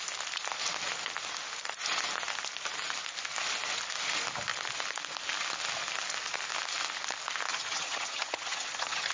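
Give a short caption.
Heavy rain falling steadily, a dense, even hiss of drops.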